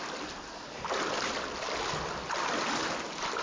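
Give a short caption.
Wading steps through water in rubber waders.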